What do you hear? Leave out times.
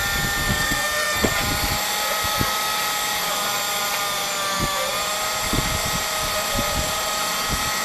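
Electric hand mixer switched on and running steadily, beating fresh cream and sugar in a glass bowl.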